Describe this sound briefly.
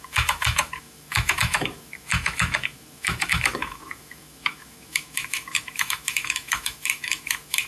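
Typing on an Ortek MCK-84 keyboard with vintage SKCM Blue Alps switches: quick bursts of clicky keystrokes, each a low-pitched click with a chunky bottoming-out thunk.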